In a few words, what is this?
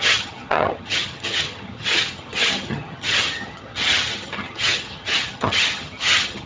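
broom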